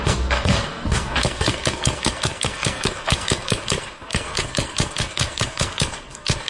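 Paintball markers firing rapid strings of shots, about six a second, with short lulls about four seconds in and again near six seconds.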